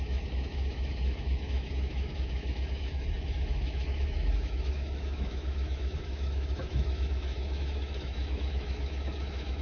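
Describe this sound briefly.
Low engine rumble of slow-moving and idling vehicles in a jam of semi trucks, heard from inside a vehicle's cabin.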